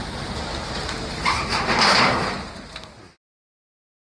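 Crackling of a fire burning wooden structures, with scattered sharp pops and a louder rushing surge about two seconds in. The sound then cuts off abruptly.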